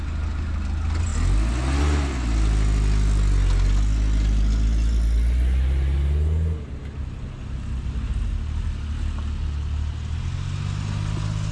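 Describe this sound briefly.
Engine running and changing speed, its pitch rising and falling several times.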